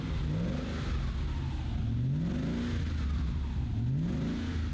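Audi A8 D2's 4.2-litre V8, fitted with a BN Pipes exhaust, heard at the tailpipes while it is revved in several short throttle blips, each rising and falling back to idle. It is running on all eight cylinders after a jump start.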